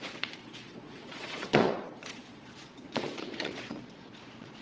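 Packing being taken out of a wooden crate: cardboard and plastic handled with scattered knocks, a loud thump about two seconds in and another knock a second later.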